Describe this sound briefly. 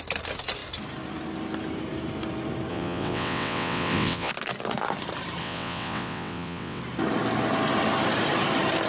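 Plastic toy trucks cracking and crunching under a rolling car tyre on gravel, in four bursts of sharp snaps, over a steady running car engine.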